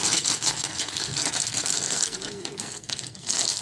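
Foil snack packet crinkling as small puffed snack pieces are shaken out of it onto a plate, with dry rustling and the patter of pieces landing. A short, faint rising-and-falling tone sounds just past the middle.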